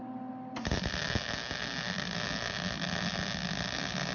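Stick-welding arc struck about a second in, then burning with a steady loud crackling hiss as a weld bead is laid.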